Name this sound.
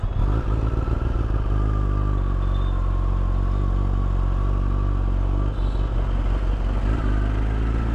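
motorcycle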